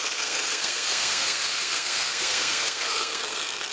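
Electric angle grinder with a diamond blade switched on with no load, its motor spinning up at once to a loud, steady high whine and running free at full speed. This is the run-up to maximum RPM that should be reached before the blade touches work, so the motor is not overloaded. The sound eases off near the end.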